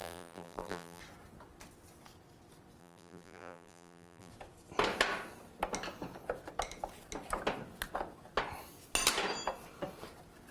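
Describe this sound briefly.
Irregular metallic clinks, knocks and clatter as motorcycle rear-suspension parts are wrestled loose by hand.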